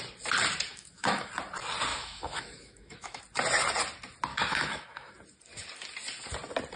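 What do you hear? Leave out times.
Hard plastic sand moulds and toys handled over a plastic tray of kinetic sand: pressed into the sand, set down and knocked together.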